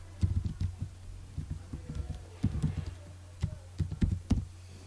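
Keystrokes on a computer keyboard as a name is typed in, irregular clicks over a steady low hum.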